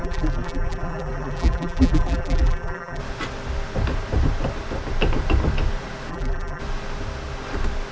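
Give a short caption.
Irregular clunks, knocks and scrapes of steel parts being handled: a Hobart mixer beater being worked and turned against its broken shaft held in a bench vise.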